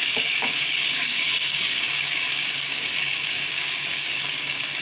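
Green chillies, garlic and ginger sizzling steadily in hot oil with soy sauce and lemon juice in the pan. A couple of light spatula clicks against the pan come in the first second.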